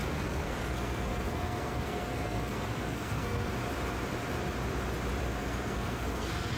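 Car wash vacuum station's suction motor running steadily, a constant rushing noise with a faint steady whine.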